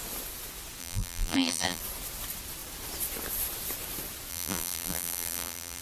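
A faint whisper about one and a half seconds in, followed by a few quieter, shorter whispery sounds.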